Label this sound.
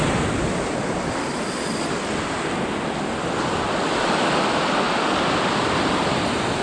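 ocean waves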